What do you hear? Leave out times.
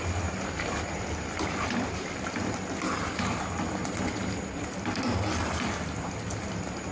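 A ladle stirring thick curry in an aluminium pot, scraping and knocking against the metal sides in irregular clinks, over a faint steady background.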